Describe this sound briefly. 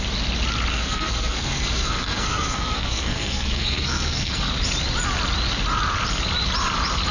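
Birds calling: many short, high chirps scattered throughout.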